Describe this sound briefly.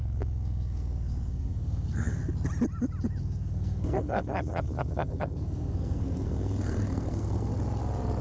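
Harley-Davidson motorcycle's V-twin engine running as the bike rides along, a steady low rumble.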